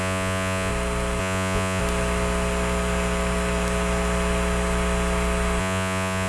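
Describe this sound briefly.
Steady electrical hum with static hiss on an open Apollo air-to-ground radio loop between transmissions, with several fixed tones and a couple of faint clicks.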